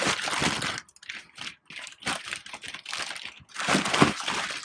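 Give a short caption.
Thin clear plastic bag crinkling and rustling in uneven bursts as it is pulled off a router by hand, with a few short pauses.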